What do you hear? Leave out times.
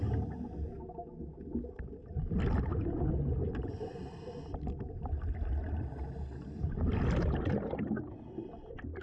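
Scuba diver breathing through a regulator underwater.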